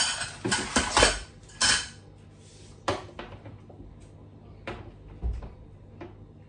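Metal kitchen utensils clattering and scraping against a stainless-steel saucepan and plates: a quick run of clinks in the first two seconds, then a few scattered knocks and taps.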